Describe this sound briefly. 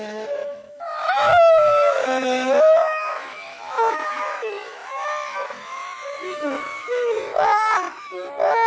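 Hysterical human laughter in high, wailing, drawn-out cries that bend up and down in pitch.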